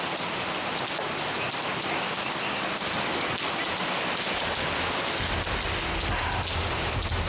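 Steady heavy rain falling on pavement, an even hiss dotted with sharp drop splashes. A low hum comes in about five and a half seconds in.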